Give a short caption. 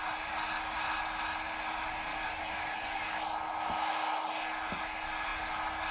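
Handheld hair dryer blowing steadily, a whooshing rush of air over a motor hum.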